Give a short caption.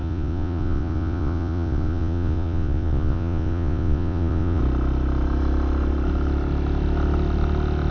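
Yamaha Serow 250's air-cooled single-cylinder engine pulling the bike along a road. The engine note falls and rises again several times as the throttle and gears change.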